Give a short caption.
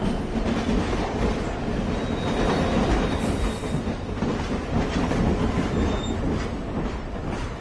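Electric multiple unit train (SNCF Z 24500 TER 2N NG) running on the rails, heard from the driver's cab: a steady rolling rumble.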